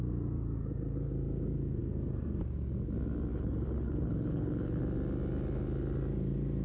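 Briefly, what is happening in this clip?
Dirt bike engine running at speed, its pitch rising and falling again and again as the rider accelerates, shifts and backs off the throttle.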